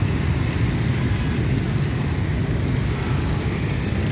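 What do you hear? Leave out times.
Dense road traffic, mostly motorbikes and scooters, streaming past at close range: many small engines running together in a steady rumble.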